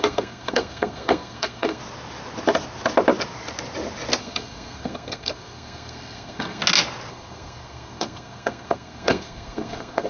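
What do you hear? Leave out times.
Phillips screwdriver turned by hand, backing screws out of a small plate on a plastic kayak hull: irregular clicks and taps of the tool, screws and plate.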